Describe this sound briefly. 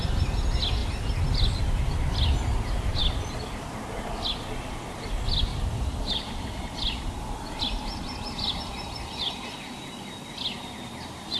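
N scale model grain train rolling past, its hopper cars' wheels rumbling on the track with steady high tones over them.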